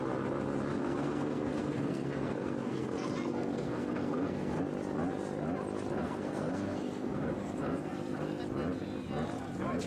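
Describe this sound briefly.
Enduro motorcycle engines running and revving amid a crowd's chatter.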